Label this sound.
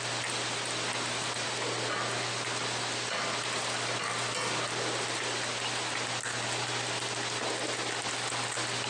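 rabbit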